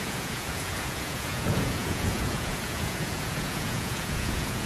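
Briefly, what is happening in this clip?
Heavy rain falling steadily on a sheet-metal roof, with several low rolls of thunder rumbling through it.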